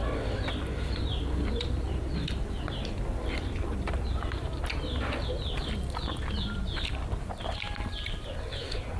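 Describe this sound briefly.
Many short falling chirps from birds in the background, over eating noises.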